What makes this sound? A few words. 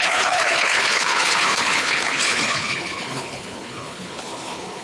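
audience applause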